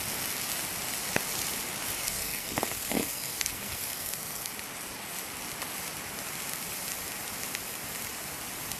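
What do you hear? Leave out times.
Steaks sizzling on thin iron griddle plates over a wood fire, a steady hiss with a few sharp pops.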